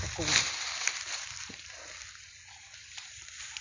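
Dry grass and stalks rustling and crackling as they are pushed aside, loudest in the first second, then faint outdoor quiet with a few light clicks.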